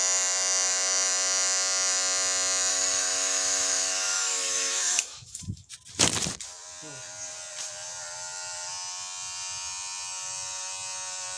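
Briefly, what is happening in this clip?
Electric hair clipper buzzing steadily as it trims the hair at the back of the neck.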